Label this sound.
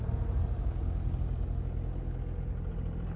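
excavator engine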